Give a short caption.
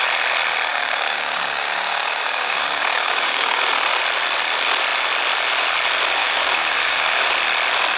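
Hyper Tough 20V cordless reciprocating saw running steadily, its blade sawing through a tree limb.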